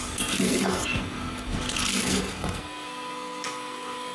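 Two short bursts of noise, then the steady hum of a hydraulic press running, with one sharp crack about three and a half seconds in.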